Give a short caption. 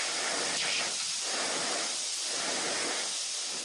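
Steady hiss of a jet of air blowing up to keep a marble floating.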